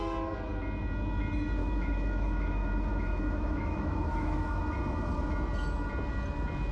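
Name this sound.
train horn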